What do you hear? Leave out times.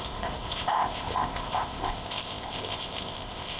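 A Kangal dog making faint whimpering sounds.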